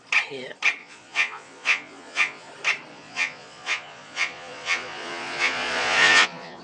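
Canon iP2770 inkjet printer printing a page: a regular click about twice a second as the print carriage passes and the paper steps forward, then a rising whir that cuts off suddenly as the sheet is fed out. It is a test print after the damaged encoder strip was replaced.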